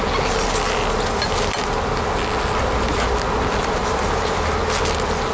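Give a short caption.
Honeybees buzzing around an opened hive box, a steady hum.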